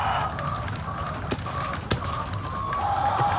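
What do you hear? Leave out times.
Chickens calling in drawn-out calls.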